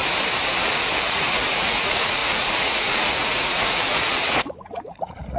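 Loud, steady white-noise static that cuts off suddenly about four and a half seconds in. After it comes a quieter, rapid run of short rising chirps, like water bubbling.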